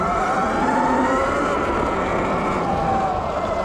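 Sur Ron Light Bee X electric dirt bike's motor whining as it rides, the pitch rising and falling with speed, over a low rumble.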